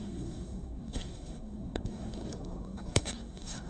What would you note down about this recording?
spring, woodpecker, airplane ...